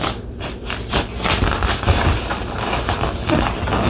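An inflated vinyl fish toy handled and turned in the hands: its plastic skin rubbing and brushing in short, irregular strokes.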